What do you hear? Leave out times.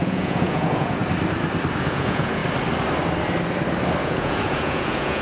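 Boeing 737-400 freighter's CFM56-3 jet engines as the airliner lands and rolls out: a steady rushing jet noise with a faint whine that drifts in pitch.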